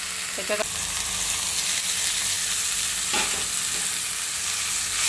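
Chopped greens and peanuts frying in a steel pan with a steady sizzle, while a spatula stirs them.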